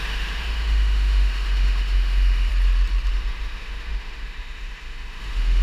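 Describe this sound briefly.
A 270 cc kart engine running under throttle, its pitch rising and falling through the corners.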